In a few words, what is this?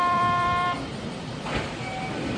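train horn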